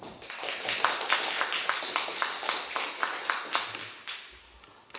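Audience applauding. The clapping swells, holds, and dies away near the end, and one nearby pair of hands claps sharply about four times a second above the rest.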